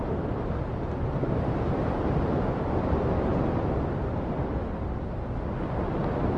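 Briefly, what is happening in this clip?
Ocean waves breaking and washing up a sandy beach.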